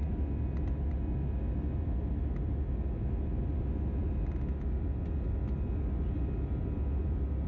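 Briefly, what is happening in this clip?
Steady cabin noise inside an Airbus A320-214 in flight: a deep, even drone of airflow and its CFM56-5B turbofan engines, with a faint steady whine above it.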